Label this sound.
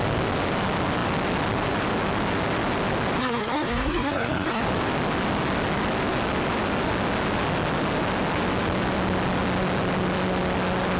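electric motor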